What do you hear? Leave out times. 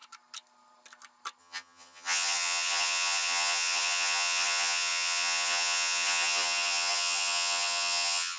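Handling noise of rubbing and scattered light clicks.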